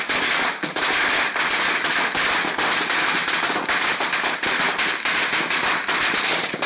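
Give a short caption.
Long strings of Chinese firecrackers going off in a loud, continuous rapid crackle of bangs.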